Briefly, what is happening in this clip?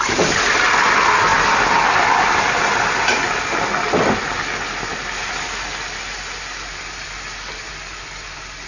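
Marinated chicken pieces sizzling as they go into hot oil in an aluminium karahi.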